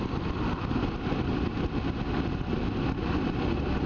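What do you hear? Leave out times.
Steady wind rush and engine noise of a BMW F650ST single-cylinder motorcycle cruising at road speed, picked up by a camera mounted on the bike.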